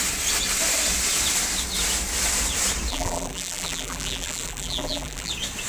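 Chickens clucking a few times, with many short high-pitched chirps scattered throughout.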